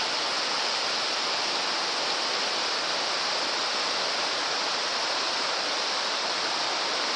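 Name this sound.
river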